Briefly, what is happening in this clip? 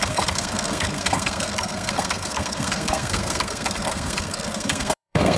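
Vintage stationary engines running. The first has a slow, evenly spaced knocking beat; after a cut, a different engine runs with a faster, denser, steady note.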